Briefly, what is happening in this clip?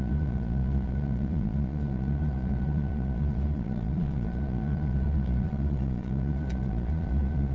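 A ferry's engines running steadily under way, a loud, even low rumble with a faint steady whine above it.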